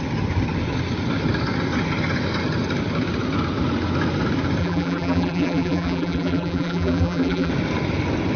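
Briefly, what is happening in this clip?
Kubota DC-93 rice combine harvester running steadily under load as it cuts and threshes rice, its diesel engine and threshing mechanism making a constant machine noise.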